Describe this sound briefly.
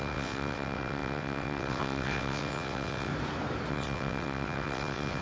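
Cabin noise of a Scania Euro 4 single-deck bus on the move: steady engine and road noise.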